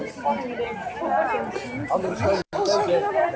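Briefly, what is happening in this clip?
Overlapping chatter of several people talking at once.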